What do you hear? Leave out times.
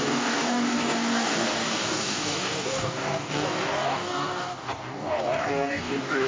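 Several bilcross race cars' engines revving and accelerating hard together, pitches rising and falling.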